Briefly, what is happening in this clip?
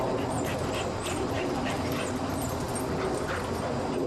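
Dogs at play: a Boxer and a young Rhodesian Ridgeback making dog noises, with many short clicks and scuffles throughout.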